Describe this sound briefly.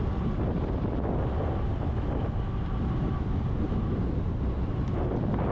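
Wind buffeting the microphone of a rider on a moving bicycle: a steady low rumble with road noise beneath it.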